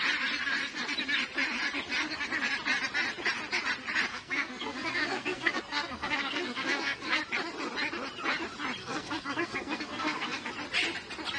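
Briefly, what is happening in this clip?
A flock of domestic ducks quacking in a noisy, overlapping chorus as they crowd around scattered feed.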